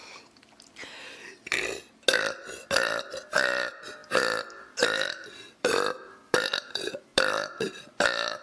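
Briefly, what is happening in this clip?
A woman burping over and over, one burp after another.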